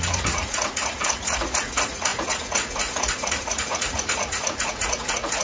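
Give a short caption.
Freshly cleaned and oiled 1890s German pendulum wall clock ticking steadily, its Graham escapement beating at an even rhythm.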